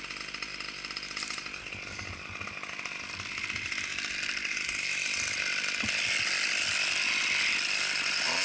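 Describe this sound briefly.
Husqvarna T540 XP top-handle two-stroke chainsaw running at full throttle through a ponderosa pine trunk.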